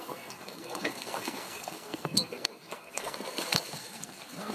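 A hooked fish splashing and thrashing at the water's surface beside a boat as it is reeled in, with a few sharp knocks, the loudest near the end.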